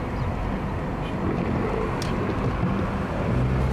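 Car driving in city traffic: steady road and engine noise picked up by a handheld iPod Nano's built-in microphone, with a few sharp clicks about two to three seconds in from the device being handled, and a low engine hum coming up near the end.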